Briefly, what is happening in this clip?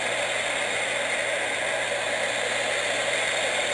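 Steady, even hiss that does not change at all, including when the picture cuts.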